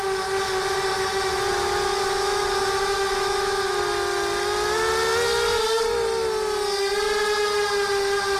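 Mini quadcopter's Sunnysky brushless motors and propellers whining steadily in flight. Their pitch sags and rises with throttle changes around five to six seconds in, over a low rumble of wind.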